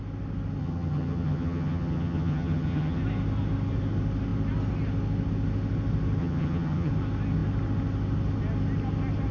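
A steady low motor hum, even in level, with faint voices in the background.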